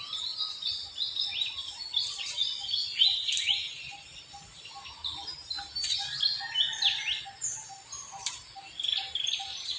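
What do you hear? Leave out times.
Forest birds chirping and calling, with a steady high insect hum.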